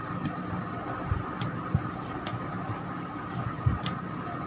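Aari hook needle punching through fabric stretched on an embroidery frame as chain stitches are worked: faint, sharp ticks at uneven intervals of about half a second to a second and a half.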